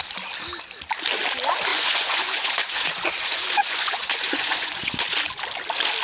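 Splashing in a swimming pool from a child kicking with swim fins at the surface, a rapid irregular churn of water that grows denser and louder about a second in.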